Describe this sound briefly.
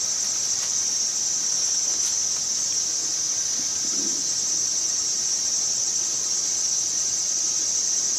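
A dense chorus of crickets trilling steadily and unbroken, high-pitched and unchanging throughout.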